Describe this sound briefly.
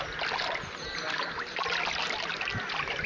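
A brood of young mallard ducklings peeping busily and continuously, many high short calls overlapping, while they paddle and splash in shallow water.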